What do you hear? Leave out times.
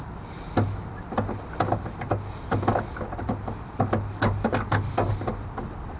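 Screwdriver tightening the bottom screw of a boiler diverter valve.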